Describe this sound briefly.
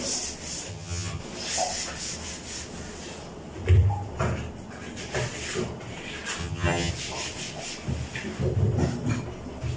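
Cloth wiped and rubbed in uneven strokes over a bathroom sink counter and vanity cabinet.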